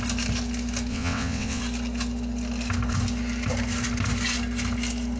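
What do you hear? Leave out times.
A spoon pressing and patting potato dough flat in a parchment-lined pan.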